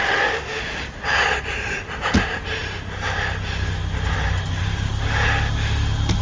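A man breathing heavily in several short, gasping breaths, over a low steady hum. There is a sharp click about two seconds in and another near the end.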